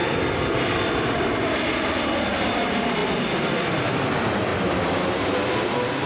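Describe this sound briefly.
Boeing 747-8F freighter's four GEnx-2B turbofan engines on final approach at approach power, passing low overhead.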